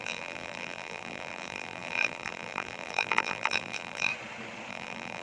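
Fork clinking and scraping against a ceramic plate of noodles: a light tap about a third of half a second in, then a quick run of small clinks from about two to four seconds in.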